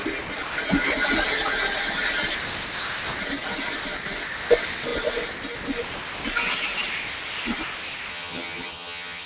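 Horizontal metal-cutting band saw blade cutting through steel tubing at a 45-degree miter, a steady hiss with a few short ticks, the sharpest about four and a half seconds in. The sound eases a little toward the end.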